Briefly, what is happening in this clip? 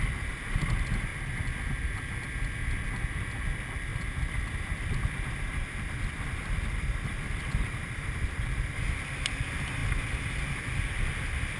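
Wind noise buffeting the camera microphone while riding a Honda CBR250R motorcycle at road speed, its single-cylinder engine running steadily underneath, with a steady high whine throughout.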